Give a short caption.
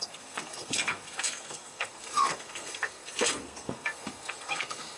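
Hydraulic floor jack being pumped up under a VW Mk2 rear beam: a run of irregular mechanical clicks and ticks from the handle strokes, a few louder ones with a short falling squeak as the load comes on.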